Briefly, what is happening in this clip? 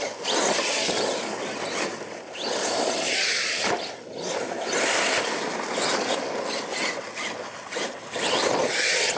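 R/C monster truck driving on a loose dirt track: its drive motor and gears running while the tyres scrape and scrabble over the dirt, swelling and easing as it speeds up and turns.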